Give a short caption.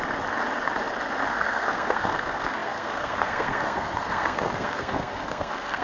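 Mountain bike tyres rolling over a gravel road, a steady rushing noise picked up by a camera on the moving bike, with some wind on the microphone.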